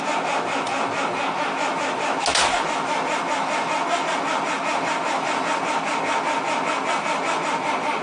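Caterpillar 3126 turbo-diesel inline-six running at a fast idle of about 1000 rpm just after a cold start at −11 °F, not plugged in, with a steady even clatter heard from the driver's seat. A single sharp click sounds about two seconds in.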